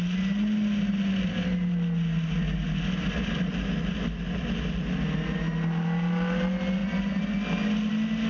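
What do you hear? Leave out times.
MG Midget race car's four-cylinder engine at racing speed, heard from the cockpit, its pitch climbing slowly and dropping back several times as it is driven through corners.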